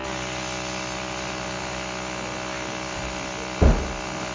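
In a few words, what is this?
airbrush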